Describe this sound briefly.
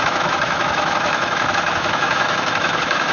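Old Kubota walk-behind hand tractor's single-cylinder diesel engine running steadily under load as it pulls cage wheels through flooded paddy mud.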